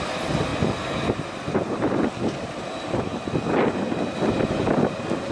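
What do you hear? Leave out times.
Electric tram passing, with a thin steady high whine over a rough running noise.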